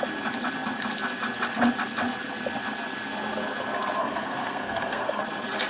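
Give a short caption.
Light scratchy patter of thread being pulled and wound around small copper-plated nails on a string-art board.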